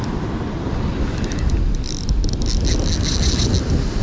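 Wind buffeting the microphone over breaking surf. About a second in, a run of fast, thin clicking from a spinning reel being worked lasts for a couple of seconds.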